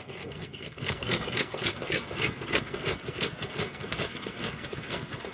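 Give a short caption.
Old Sekiya BEST single-cylinder stationary oil engine running slowly on gasoline.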